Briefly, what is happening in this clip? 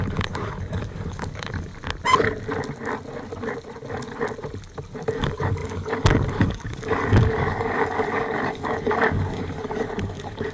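Muffled water rushing and bubbling heard through an underwater camera housing as a freediver moves after a speargun shot, with scattered clicks and knocks.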